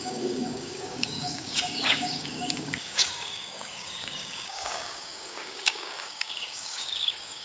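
Steady high-pitched insect drone with scattered short bird chirps.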